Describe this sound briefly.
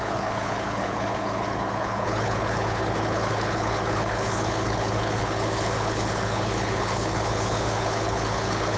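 A heavy engine running steadily.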